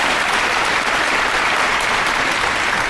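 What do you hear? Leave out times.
Concert audience applauding.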